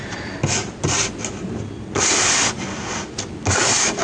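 Tarot cards sliding and rubbing across a tabletop as they are pulled down and laid out: a few short swishes, the longest about two seconds in and another just before the end.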